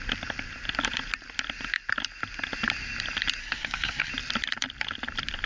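Rain falling: irregular sharp taps of drops hitting the camera close up, several a second, over a steady hiss of rain.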